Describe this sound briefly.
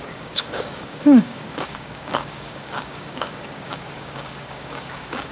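Close-up mouth sounds of chewing a mouthful of rice noodles in papaya salad with pork crackling: wet chewing broken by scattered sharp crunches and clicks.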